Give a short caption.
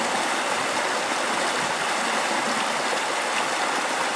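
Shallow mountain stream babbling over rocks and small cascades.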